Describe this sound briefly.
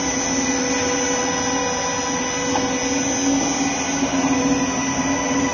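Double sigma blade kneader mixer running empty in forward direction at raised speed: its electric motor and gear reducer give a steady hum with a thin, high whine above it.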